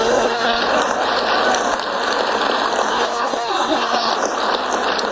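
Audience applauding and laughing, a steady dense clapping that holds at the same level.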